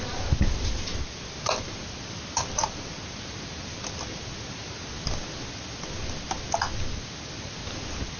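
Samsung laptop keyboard being pried out with a thin tool: scattered light plastic clicks and taps as its retaining clips are worked loose.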